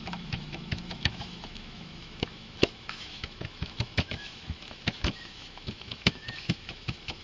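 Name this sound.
keyboard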